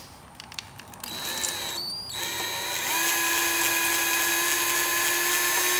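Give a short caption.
Handheld drill running, spinning a 3/8-inch rod against a bandsaw wheel to roll a new urethane tire into its groove.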